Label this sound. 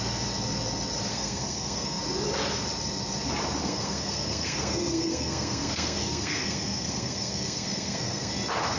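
ambience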